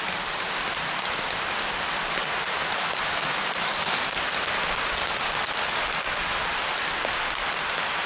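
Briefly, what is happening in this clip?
Steak sizzling in a frying pan on a gas camping stove: a steady sizzle with frequent sharp spits and crackles of fat.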